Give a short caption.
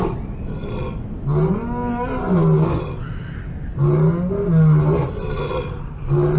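Lioness roaring.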